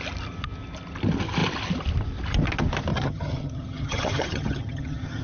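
Largemouth bass splashing at the side of a boat as it is landed, with several sharp knocks against the boat, the loudest a little before halfway. A low steady hum comes in under it.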